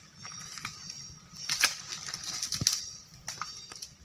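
Footsteps crunching and snapping through dry fallen palm fronds and leaf litter, in irregular sharp cracks, the loudest about two and three seconds in. Faint high chirping runs in the background.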